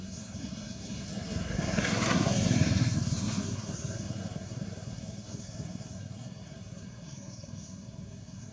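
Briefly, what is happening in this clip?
Two motor vehicles drive past, one after the other.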